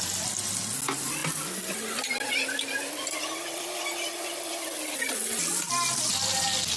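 Block of butter sizzling as it melts in a hot frying pan, with two sharp clicks a little over half a second in and a few lighter ticks after.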